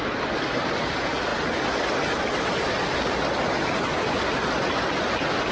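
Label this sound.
stream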